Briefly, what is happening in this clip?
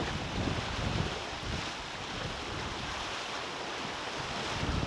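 Wind buffeting the microphone over water rushing along the hull of a Hobie 33 sailboat under sail at speed: a steady wash with gusty low rumbles that rise and fall throughout.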